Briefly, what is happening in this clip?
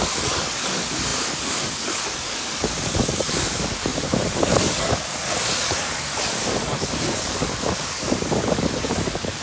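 High-pressure washer wand at a self-service car wash spraying water over a car: a steady hiss of spray that swells and fades as the jet moves.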